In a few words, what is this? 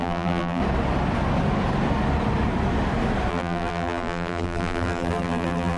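bus engine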